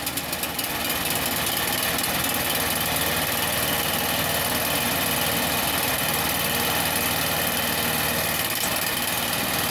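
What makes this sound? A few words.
small engine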